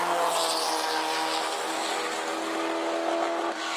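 Matich SR4 sports-racing car's Repco V8 at high revs, accelerating hard away down the straight, its pitch climbing, with an upshift near the end.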